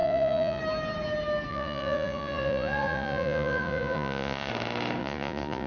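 A siren's tone slowly winding down in pitch. About four seconds in, a rapid rattling crackle joins it.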